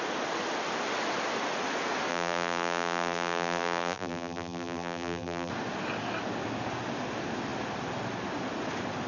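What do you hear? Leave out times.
The Ganges in flood: a wide torrent of floodwater rushing loudly and steadily.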